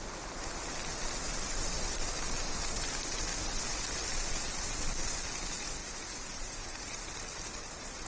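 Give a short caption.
Wind and propeller noise on the microphone of a flying quadcopter's camera: a dense hiss with a low rumble, swelling and easing unevenly.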